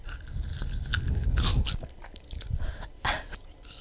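A large green grape being bitten and chewed right up against a microphone: a string of short, sharp crunches and mouth clicks.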